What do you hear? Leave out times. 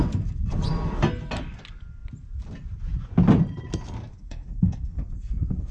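Pieces of scrap steel flat stock scraping and clanking as they are handled and unloaded, in several bursts with pauses between, some with a brief metallic ring.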